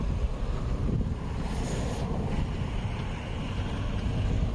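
Wind rumbling on the microphone with street traffic going by; a brief hiss swells and fades about two seconds in, like a car passing.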